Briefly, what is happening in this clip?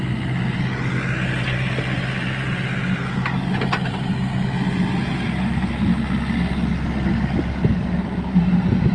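Kobelco mini excavator's diesel engine running steadily while the machine digs, with a fainter higher whine that rises and falls.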